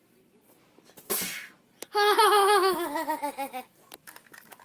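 A short breathy burst, then a child's high voice laughing in a quick, wobbling run that falls in pitch for nearly two seconds. Faint clicks from handling follow.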